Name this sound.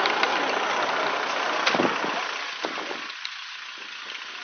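engine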